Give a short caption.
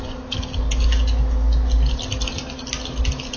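Continuous typing on a foam-dampened 60% mechanical keyboard (Tofu60 case, FR4 plate) fitted with lubed 'Silent Chickies' silent tactile switches (Boba U4 stems and tops on Cherry MX Blue housings) and POM keycaps, with a few brief pauses. A steady low hum runs underneath.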